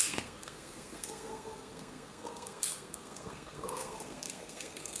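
Playing cards being handled and spread out by hand: soft rustling with a few light clicks and flicks, the sharpest about three seconds in.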